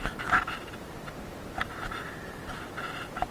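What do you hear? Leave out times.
A cat grooming itself: faint, soft, wet licking clicks in irregular little clusters.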